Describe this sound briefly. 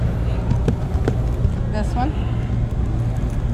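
Indistinct background voices over a steady low hum, with a few light knocks as sealed card boxes are handled and stacked on a table.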